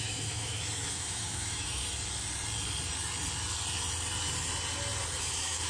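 Electric dog clippers with a No. 7 ceramic blade running with a steady buzz while clipping the hair on a doodle's leg.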